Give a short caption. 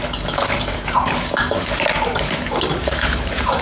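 A bare hand mixing chopped pork ribs with minced garlic, seasonings and a little water in a stainless steel bowl: wet squelching with many irregular small clicks and taps against the metal.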